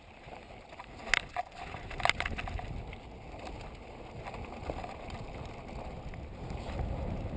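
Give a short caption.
Wind buffeting an action camera's microphone over the rumble of mountain-bike tyres on a gravel and dirt trail, with a few sharp rattles and knocks of the bike over bumps.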